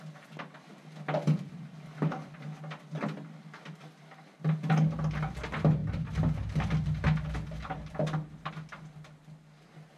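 Irregular sharp knocks and clinks of a rock hammer chipping ore samples from the rock face in a small mine working. The strikes come scattered at first and then fast and close together for a few seconds from about four and a half seconds in, with a low rumble under them.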